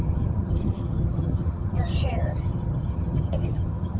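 Steady low rumble of a car's cabin on the move, with a short hiss close to the microphone about a second in and a voice sounding briefly around two seconds in.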